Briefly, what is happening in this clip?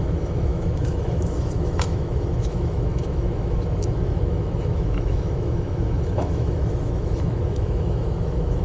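Steady low background rumble, with a few faint scattered clicks and taps as flex cables and connectors of an opened iPad mini are handled and pressed into place.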